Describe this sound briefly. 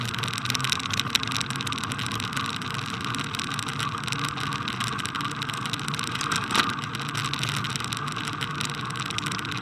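A bicycle being ridden over packed snow, heard through a camera fixed to the bike: a steady rolling noise with many small crackles.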